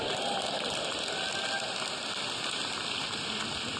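Large audience applauding steadily after a punchline, a dense patter of many hands clapping.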